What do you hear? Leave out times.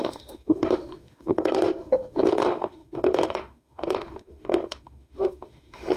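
Eating close to the microphone: repeated crunchy bites and chewing.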